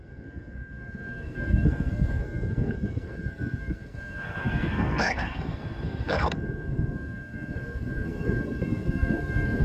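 Railroad grade-crossing warning bell ringing steadily as the rear of a freight train clears the crossing, over a low rumble; the bell stops right at the end. A brief louder noise comes about halfway through.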